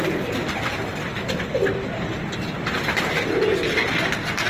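Domestic pigeons cooing softly in a wire-mesh loft, with a few sharp taps near the end.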